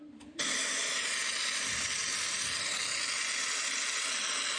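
Compressed-air spray gun hissing steadily as it blows rust-proofing fluid through a long wand into the body's inner corners. The hiss starts suddenly about half a second in.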